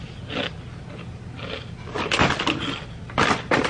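Crinkling and rustling of a snack bag being handled, in short crackly bursts about two seconds in and again near the end.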